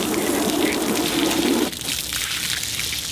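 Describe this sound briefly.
Garden hose spray wand running water onto a cyanotype print in a clear plastic tub, the water splashing and spilling over the edge as the unexposed chemistry is rinsed off.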